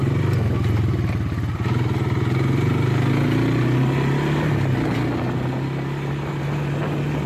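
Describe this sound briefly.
Honda FourTrax 300 ATV's single-cylinder four-stroke engine running as the quad is ridden along a trail, its note dropping and rising a few times with the throttle.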